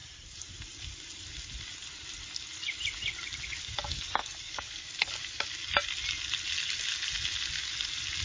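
Onions and diced fried eggplant with green bell pepper sizzling in an oiled skillet, stirred with a wooden spatula. The sizzle builds after about a second, and several sharp knocks come in the middle as the spatula scrapes food from a bowl and strikes the pan.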